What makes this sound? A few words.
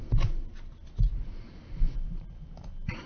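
computer mouse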